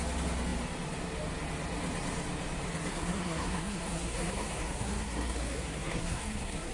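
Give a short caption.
Ikarbus IK-103 city bus in motion, heard from inside the passenger cabin: a steady engine drone with road noise, and a faint whine that glides slowly in pitch.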